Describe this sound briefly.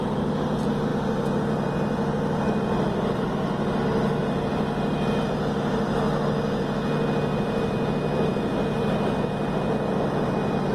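Steady drone of a ship's engines and machinery heard on deck: an unchanging low hum with a few held tones over a broad rushing noise.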